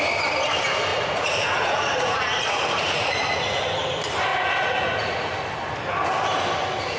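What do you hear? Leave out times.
Badminton shuttlecock being struck by rackets during a doubles rally, sharp knocks at irregular intervals, with players' footfalls and chatter echoing in a large hall.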